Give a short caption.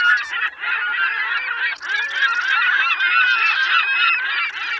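A flock of birds calling at once: a dense chorus of overlapping honking calls.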